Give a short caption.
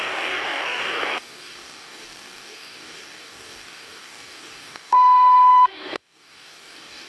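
Police radio channel hissing.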